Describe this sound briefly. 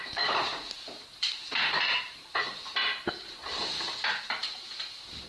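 Wooden rungs of a rope ladder knocking and clattering as a person pulls up it hand over hand.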